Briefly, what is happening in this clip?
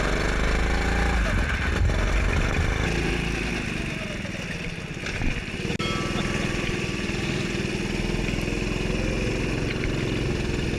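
Go-kart engine revving up and down as it laps the track, pitch rising and falling again and again.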